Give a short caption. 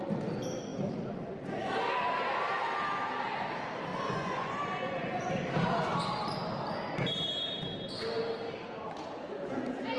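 Basketball game in a gymnasium: a ball bouncing on the hardwood court amid spectators' and players' voices, all echoing in the large hall.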